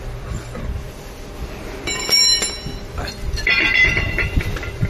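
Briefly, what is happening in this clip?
A few sharp knocks.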